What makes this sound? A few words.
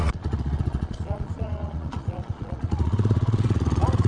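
motorcycle engine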